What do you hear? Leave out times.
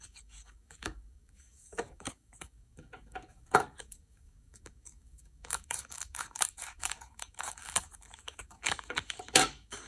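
Foil Yu-Gi-Oh booster packs being crinkled and torn open and the cards handled.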